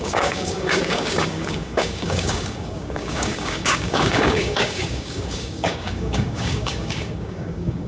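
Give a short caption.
Scattered, irregular knocks and clicks over a low outdoor background, with faint voices.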